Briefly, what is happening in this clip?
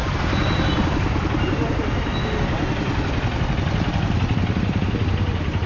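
Street traffic noise: the small engines of auto-rickshaws and motorbikes running.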